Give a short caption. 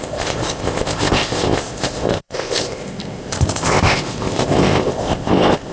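Close-miked biting and chewing of shaved ice.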